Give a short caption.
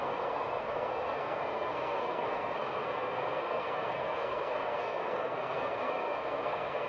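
Steam locomotive hauling a passenger train.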